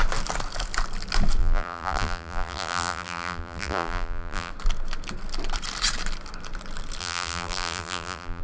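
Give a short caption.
A 2012 Topps Triple Threads card box being torn open and unpacked by hand: irregular tearing of cardboard and crinkling of the wrapping and foil pack, with many short sharp crackles.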